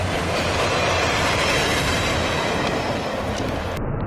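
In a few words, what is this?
freight train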